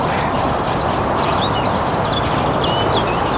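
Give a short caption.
Rural outdoor ambience.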